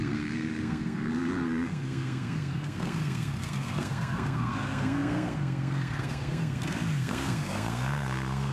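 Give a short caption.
Motocross bike engine revving up and down as it is ridden around a dirt track, the pitch rising and falling again and again with throttle and gear changes.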